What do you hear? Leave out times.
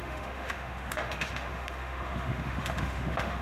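Timber bonfire crackling, with irregular sharp pops and cracks of burning wood, over the steady low drone of a mini excavator's engine.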